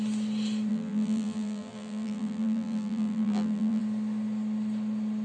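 A steady low hum on one unchanging tone, dipping briefly about one and a half seconds in.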